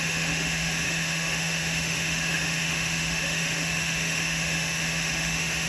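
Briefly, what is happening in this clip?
Airbus A320's jet engines idling: a steady rushing noise with a constant low hum and a high whine running through it. The engines are kept running because the aircraft's APU is inoperative and ground power has not yet been connected.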